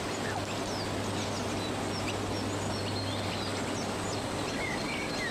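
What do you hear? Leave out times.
Forest ambience: many small birds chirping and calling over a steady hiss.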